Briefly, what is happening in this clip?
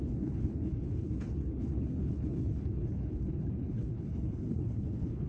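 Jet airliner cabin noise in flight: a steady, low rumble of engines and airflow heard from inside the passenger cabin.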